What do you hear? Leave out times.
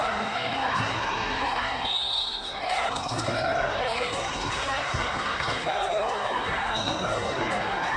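Live game sound in a school gymnasium: a basketball bouncing on the hardwood floor amid shouts and chatter from players and spectators, echoing in the hall.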